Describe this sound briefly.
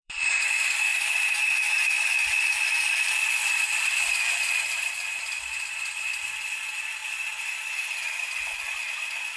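Handheld electric mixer with a whisk attachment running in a glass, whipping dalgona coffee: a steady whine over a hiss.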